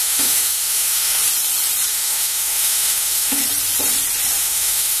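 Chopped chicken and masala sizzling steadily in a nonstick pan while a wooden spatula stirs and turns it, with a few brief scrapes along the way: the chicken being sautéed dry in oil.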